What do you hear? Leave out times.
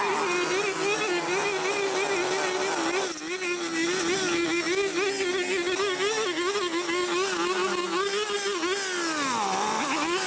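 Petrol brush cutter running as it cuts dense overgrown grass.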